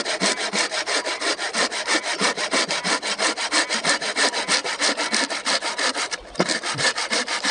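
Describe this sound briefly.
A blade sawing through a wooden branch.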